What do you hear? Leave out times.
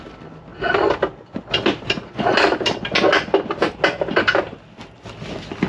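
Rustling and scraping of a large StreamTrail 55-litre motorcycle bag being handled and lifted off a rear luggage rack.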